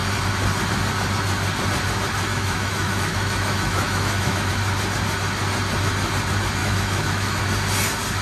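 Steady hum and rush of air from the small battery-powered blower fan that keeps an inflatable robot costume inflated, running without a break.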